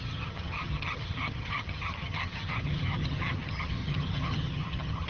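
Doberman panting in a quick, steady rhythm, about four breaths a second, fading in the last couple of seconds, over a low rumble.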